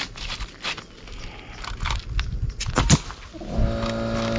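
Pneumatic nail gun firing two nails in quick succession about three seconds in, after some soft handling noise. Shortly after, an air compressor motor kicks on and runs with a steady hum.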